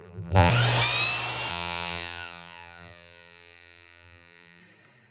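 Electric miter saw's motor starting with a sudden burst and running for about a second and a half. It is then switched off and the blade winds down, its whine falling in pitch and fading over the next few seconds.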